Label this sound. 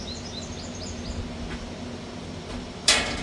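bird, sheet metal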